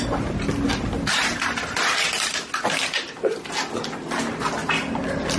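Footsteps crunching and clinking over broken glass and debris on a hard floor: a run of irregular sharp crunches, loudest around one to two seconds in.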